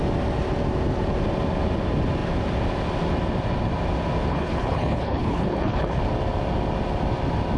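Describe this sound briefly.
Yamaha MT-10's crossplane inline-four engine running steadily at cruise, its note drifting only slightly.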